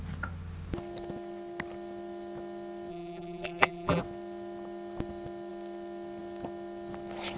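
Steady electrical mains hum: a low drone that changes about half a second in to a buzz of several steady tones, with a few faint clicks.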